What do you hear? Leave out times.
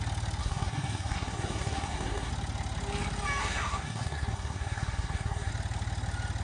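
Massey Ferguson 148 tractor's three-cylinder diesel engine running steadily at idle.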